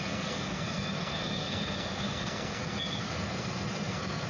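Boondi batter frying in a large kadai of hot oil: a steady bubbling sizzle over a constant low rumble.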